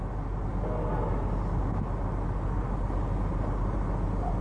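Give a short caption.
A steady low rumble throughout.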